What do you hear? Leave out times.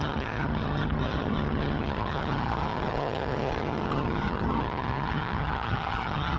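Wind buffeting the microphone of a runner's body-worn camera, a loud steady rush with a deep rumble underneath.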